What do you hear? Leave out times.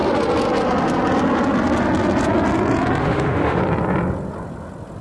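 Jet noise from a B-1B Lancer's four General Electric F101 afterburning turbofans during a low flyby, with the sweeping, phasing whoosh of an aircraft passing overhead.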